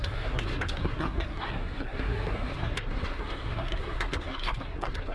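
Rally car at speed on a gravel stage, heard from inside the cabin: a steady rumble of engine and tyres on loose gravel, with a constant rattle of stones and gravel flung against the underbody and wheel arches.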